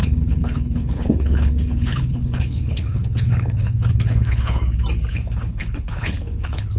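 Close-miked chewing of lobster meat: a dense run of small wet mouth clicks and smacks, with a steady low hum underneath.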